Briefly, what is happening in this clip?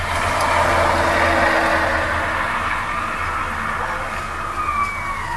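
Motor vehicles driving past on a town street, with low engine tones.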